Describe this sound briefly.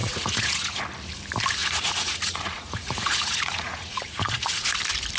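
Water poured briefly from a plastic container onto raw rice in a plastic basin.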